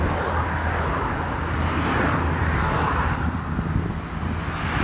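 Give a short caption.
Road traffic noise from a moving vehicle on a highway: a steady rumble of engine and tyres.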